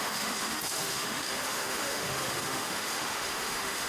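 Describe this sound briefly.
Steady machinery noise of an automatic carton packing line running.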